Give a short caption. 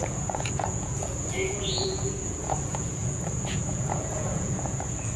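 A rabbit crunching hard dry pellets from a bowl, heard as irregular small clicks, over a steady high insect drone.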